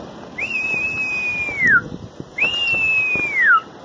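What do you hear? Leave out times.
A person whistling: about ten long whistles in a row, each held with a slight waver and ending in a falling glide. This is the whistle a pigeon flyer uses to keep his flock up in the air.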